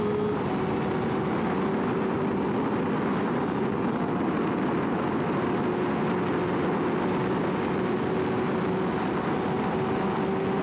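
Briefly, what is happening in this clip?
Yamaha R6 inline-four sport-bike engine heard from onboard at highway speed over a rush of wind and road noise.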